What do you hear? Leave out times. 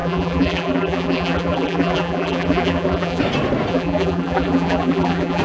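Large multi-cylinder Industrie stationary diesel engine running steadily, with an even, quick mechanical clatter.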